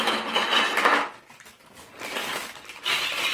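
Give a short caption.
Hard-plastic Lego Duplo bricks loudly clattering against each other and the tabletop as bags of them are tipped out.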